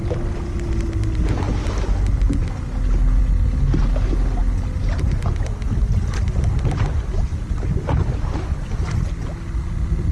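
Small boat on open water: wind buffeting the microphone and water slapping against the hull in irregular splashes, under a faint hum from a MotorGuide electric trolling motor that drops in pitch about one and a half seconds in and rises again near the end.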